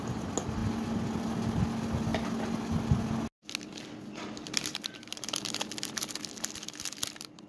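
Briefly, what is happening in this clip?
A spoon clicking and scraping against a bowl while stirring banana cake batter, over a steady low hum.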